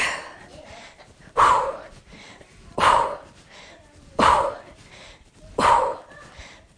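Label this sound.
breathing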